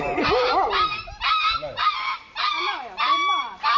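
Puppies crying in short, high-pitched whimpering yelps, about two a second, while they are being sprayed and washed with water.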